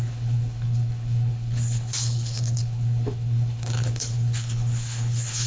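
A steady low background hum, with a few faint paper rustles and soft taps as a paper planner sticker is pressed and smoothed onto the page by hand.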